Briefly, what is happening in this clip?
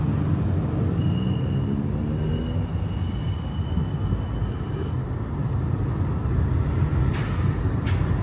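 Steady low road and engine rumble inside a moving car's cabin.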